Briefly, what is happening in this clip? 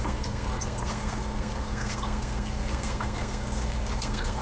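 Handling noise from a diaper change: disposable diaper and wipes rustling and crinkling.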